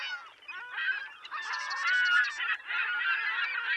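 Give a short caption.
A flock of birds calling.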